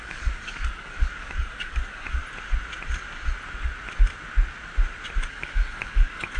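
Rhythmic low thumps, about three a second, from running strides jolting a carried camera and its microphone, over a steady faint hum and light scattered ticks.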